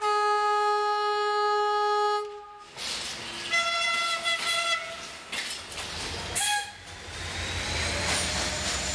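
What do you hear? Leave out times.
Railway locomotive horns sounding a string of blasts that differ in pitch.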